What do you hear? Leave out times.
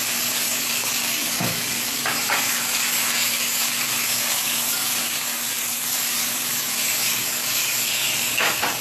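Steak frying in butter in a nonstick pan, a steady sizzle, with a few sharp clicks of a metal utensil against the pan.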